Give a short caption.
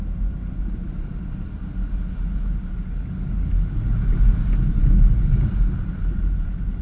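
Land Rover Discovery driving slowly through a shallow creek.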